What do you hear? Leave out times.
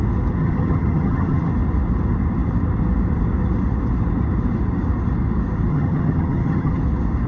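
Steady low rumble of engine and airflow noise inside the cabin of a Boeing 737 MAX 8, its CFM LEAP-1B turbofans running at approach power on the descent to landing. A faint steady hum sits over the rumble.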